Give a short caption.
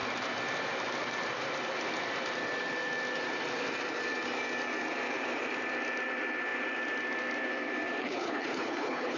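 Model freight trains running on a tabletop layout: a steady rumble and whir of wheels and motors on the track, with a thin high tone throughout.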